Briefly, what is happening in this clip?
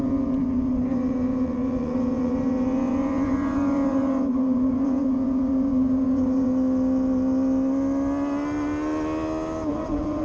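Sportbike engine running at high revs at speed on a racetrack, its pitch sagging and rising through the corners.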